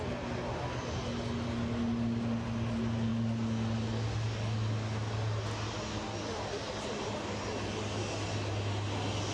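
Jet engines of a Japan Airlines Boeing 787 taxiing past, a steady low hum under a broad rushing noise.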